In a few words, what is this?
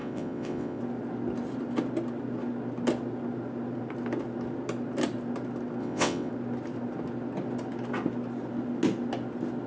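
laptop parts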